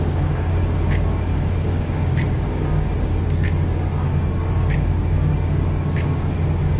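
Steady low drone of a ferry's machinery heard on its enclosed vehicle deck. A sharp click repeats evenly about every second and a quarter.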